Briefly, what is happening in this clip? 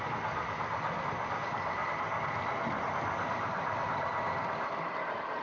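Model passenger train running past on the layout track.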